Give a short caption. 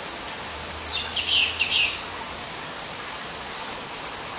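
Insects trilling steadily outdoors in one high-pitched, unbroken note.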